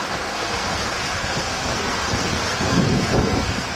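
A small rocky stream running, a steady rush of water, with wind buffeting the microphone.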